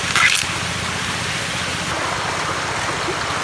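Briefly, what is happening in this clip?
Steady outdoor background hiss.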